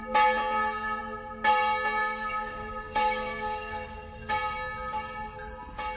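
Village church bells ringing, a strong stroke a little more than every second with weaker strokes between, each ringing on under the next over a low lingering hum.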